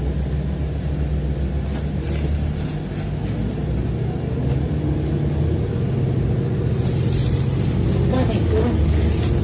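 City transit bus running, heard from inside the passenger cabin: a steady low engine and road drone that grows a little louder over the last few seconds.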